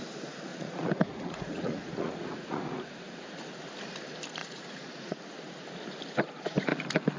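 Creek water running steadily, with scattered short clicks and knocks that come thick and fast in the last second and a half.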